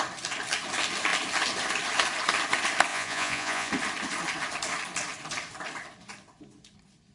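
Audience applauding, then dying away over the last couple of seconds.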